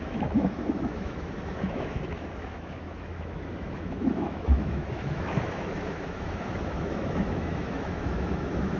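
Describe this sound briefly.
Sea waves breaking and washing ashore in a steady, rushing wash that swells and eases. Wind gusts hit the microphone now and then as low thumps.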